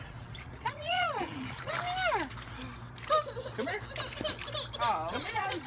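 Toddlers' wordless squeals and whiny cries, high and sliding up then down in pitch: two long ones about a second and two seconds in, then a run of shorter ones.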